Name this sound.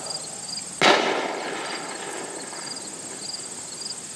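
gunshot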